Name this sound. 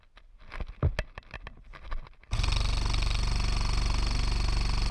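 airsoft rifle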